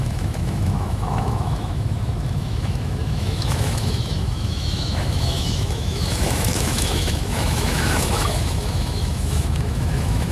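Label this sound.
rustling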